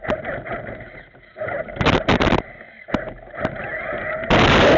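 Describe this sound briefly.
A 4x4 remote-control truck's electric motor and gears whining as it drives over rough yard ground, heard from a camera mounted on the truck.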